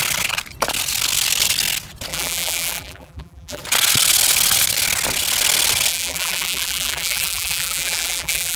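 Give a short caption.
Wooden palette-knife handles being hand-sanded with 120-grit sandpaper: a steady scratchy rasp of paper rubbing over wood, breaking off briefly a few times between strokes.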